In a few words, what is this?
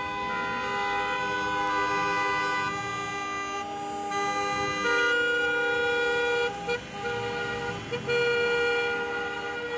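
car horn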